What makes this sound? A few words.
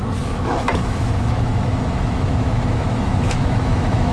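car blower fan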